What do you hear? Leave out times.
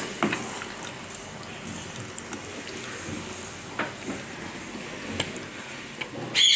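A steel spoon stirring and scooping thick chickpea gravy in a metal kadai.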